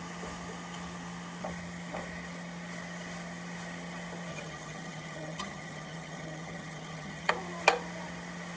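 A metal spoon knocking against the side of a stainless steel pot while vegetables are stirred: a few light taps, then three sharper clanks in the last two seconds. A steady low hum runs underneath.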